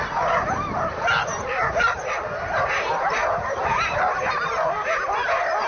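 A hitched team of sled dogs yipping, whining and barking together in a continuous, overlapping chorus: the excited clamour of a team in harness waiting to be let go.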